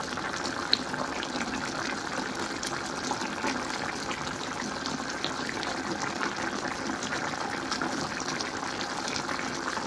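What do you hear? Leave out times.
Chicken curry in coconut milk simmering in a pan: a steady, soft bubbling with scattered small pops.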